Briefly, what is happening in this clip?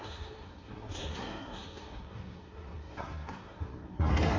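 Squash rally.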